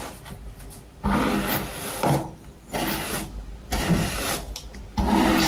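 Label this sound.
rubbing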